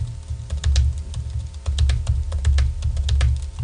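Computer keyboard keystrokes: short, irregular key clicks, a few in quick runs, over a steady low hum.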